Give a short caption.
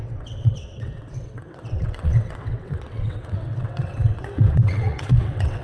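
Table tennis rally: the plastic ball clicking off rubber bats and the table in quick succession, with shoes squeaking and feet thudding on the court floor.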